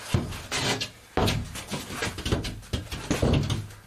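A large plywood panel being forced into place against wall framing: a sharp knock about a third of a second in, then a run of heavier bumps and knocks as it is shoved in.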